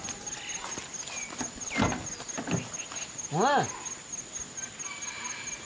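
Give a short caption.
Pickup truck door and bodywork being handled.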